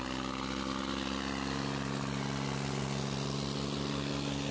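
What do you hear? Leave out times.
Diesel tractor engines running.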